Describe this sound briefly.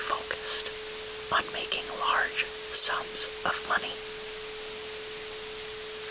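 Steady hiss with a constant 432 Hz tone underneath, over which a voice whispers short affirmation phrases in three spells.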